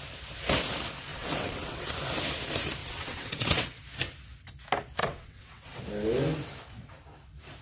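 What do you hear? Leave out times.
Bubble wrap rustling and crinkling as a large wad of it is handled and pulled away.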